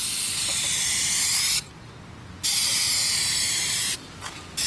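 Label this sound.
spray paint can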